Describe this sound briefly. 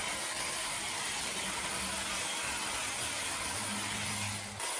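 Handheld hedge trimmer running and cutting through a box hedge, a steady hissing buzz of the blades shearing leaves.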